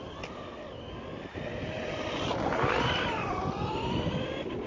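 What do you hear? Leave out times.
Radio-controlled car driving on asphalt.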